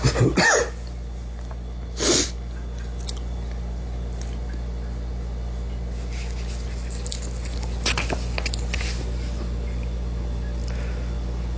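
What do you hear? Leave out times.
A person coughing and clearing their throat.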